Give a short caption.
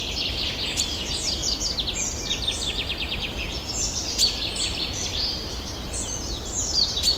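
Many songbirds singing together, overlapping chirps and rapid trills throughout.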